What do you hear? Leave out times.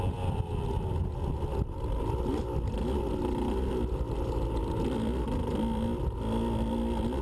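2015 Husqvarna TE125 two-stroke dirt bike engine under riding load.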